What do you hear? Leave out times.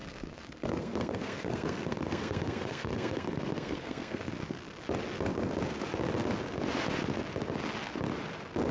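Fireworks display: dense, rapid crackling and banging from aerial shells and ground fountains, coming in loud waves with short lulls.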